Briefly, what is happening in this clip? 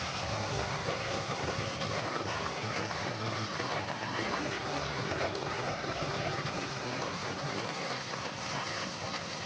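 Small diesel tractor engine running steadily, driving a corn sheller that strips the kernels from the cobs, in one loud, even machine noise.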